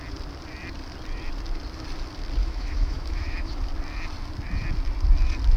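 A string of short, repeated animal calls, about one to two a second, over a low rumble of wind on the microphone that gusts stronger from about halfway through.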